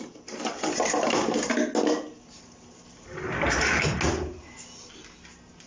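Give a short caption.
A kitchen drawer full of utensils and gadgets is opened and rummaged through.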